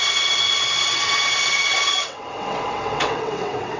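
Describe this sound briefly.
Bandsaw cutting through a sheet of 1/8-inch G-10 fiberglass: a loud, steady cutting noise with a high ringing whine.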